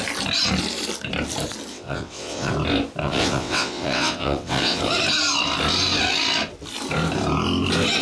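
A cow snuffling and breathing heavily close by, in irregular noisy bursts.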